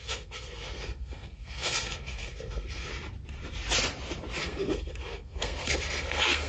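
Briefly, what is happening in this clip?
A closed-cell foam insert being forced by hand into a stiff rubber RC monster truck tire: irregular rubbing and scuffing of foam against rubber.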